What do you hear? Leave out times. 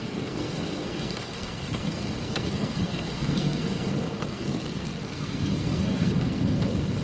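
Thunder rumbling low over steady rain, swelling and easing off several times.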